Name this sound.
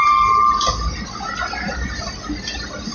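tone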